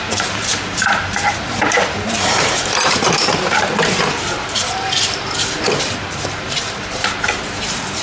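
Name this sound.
hand tools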